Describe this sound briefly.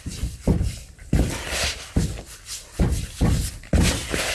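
Hands rubbing and working damp, crumbly bath bomb mixture of sodium bicarbonate and SLSa in a clear bowl.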